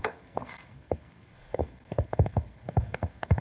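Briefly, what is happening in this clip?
Stylus writing on a screen: a quick, uneven run of short taps and clicks as the pen strokes out handwritten words.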